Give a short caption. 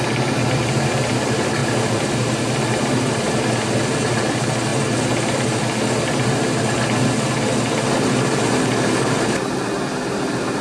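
Milling machine spindle running while a drill cuts mounting holes in a metal plate, with the steady hiss of a mist coolant spray.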